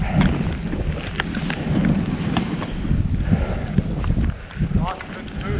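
Skis running through fresh powder snow, with wind rumbling on the microphone and scattered light knocks from skis and poles. A voice calls out briefly about four and a half seconds in.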